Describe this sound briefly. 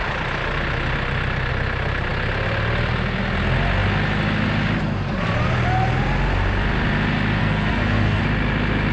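Landini 2-55 tractor engine running steadily.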